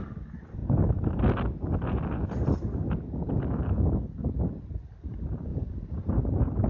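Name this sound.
horse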